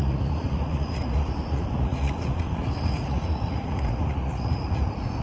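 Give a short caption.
Insect chorus chirping outdoors in a steady, high, pulsing trill, over a low steady rumble.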